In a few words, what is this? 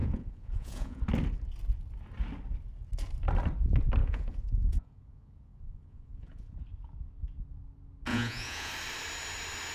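circular saw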